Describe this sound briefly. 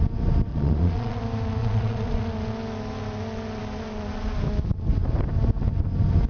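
DJI Phantom quadcopter's motors and propellers whirring, heard through its onboard GoPro, with rough wind buffeting on the microphone.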